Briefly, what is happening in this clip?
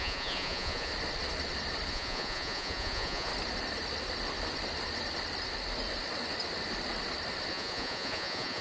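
Steady chorus of crickets and other insects: an unbroken high trill with a fast pulsing buzz above it, over a low rumble.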